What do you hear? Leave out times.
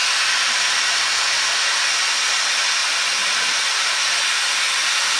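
Electric heat gun running steadily: a constant hiss of its fan and hot air.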